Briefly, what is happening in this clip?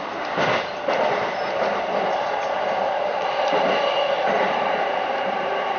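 Electric commuter train running, heard from inside the passenger car: a steady running rumble with a few sharp clacks.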